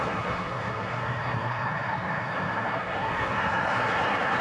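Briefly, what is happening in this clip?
Highway traffic passing.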